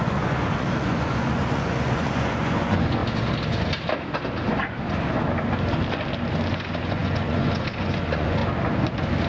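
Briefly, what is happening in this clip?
Hitachi ZX870 LCH excavator's diesel engine running steadily under load.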